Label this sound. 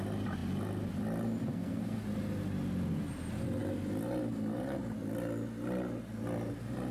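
car engine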